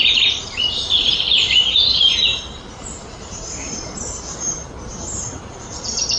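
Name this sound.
animal calls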